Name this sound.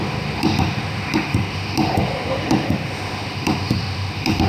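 push button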